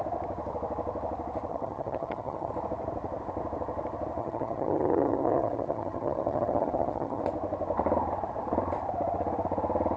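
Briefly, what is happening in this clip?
Off-road motorcycle engine running at low speed on a dirt trail, revving up and easing off several times, with scattered clicks and clatter from the bike over the rough ground.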